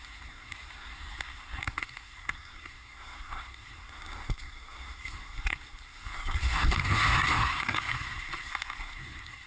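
Waterfall rushing, heard up close during a rappel down it, with scattered clicks and knocks. Between about six and a half and eight and a half seconds in, louder splashing as the descent goes into the falling water, then it fades.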